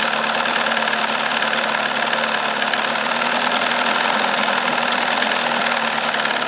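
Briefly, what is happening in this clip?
A 1979 Evinrude 35 hp two-stroke outboard running steadily with its cowling off, loud at about 92 dB on a meter.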